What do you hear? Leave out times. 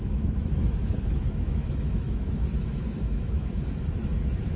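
Empty freight ballast hopper cars rolling past.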